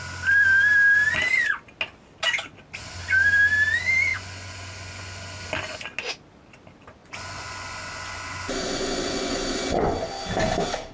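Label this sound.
cordless drill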